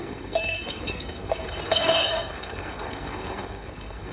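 Freshly puffed grain pouring out of a cloth bag into a stainless steel bowl. It comes in two spells of light clinking and rushing, the bowl ringing as the grain hits it, louder about two seconds in.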